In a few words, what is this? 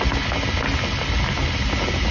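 boiling stew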